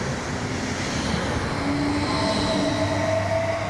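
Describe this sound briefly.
Two short blasts of a VIAS Stadler FLIRT electric train's horn.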